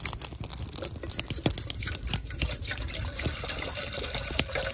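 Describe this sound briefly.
Wood fire crackling in a stainless steel Firebox stove.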